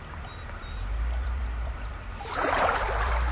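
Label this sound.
waves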